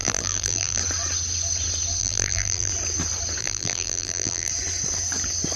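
A steady, high-pitched chorus of insects, with a low hum underneath and a few faint ticks.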